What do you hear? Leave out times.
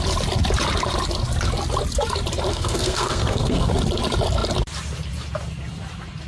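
Water trickling and pouring, with splashing as water is scooped from a large clay jar and poured into a plastic basin.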